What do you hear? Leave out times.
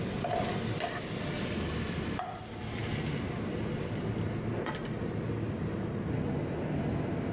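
Minced garlic sizzling in a nonstick frying pan, stirred with a spatula that clicks and scrapes against the pan.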